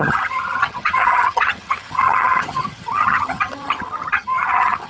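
White turkeys gobbling, one short rattling gobble after another about once a second.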